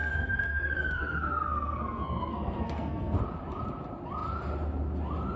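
An emergency vehicle siren: one long tone sliding slowly down in pitch, then several short rising swoops, over a low rumble of wind on the microphone.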